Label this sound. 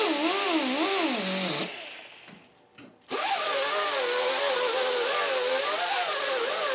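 fret file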